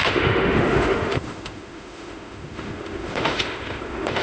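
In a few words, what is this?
gunshot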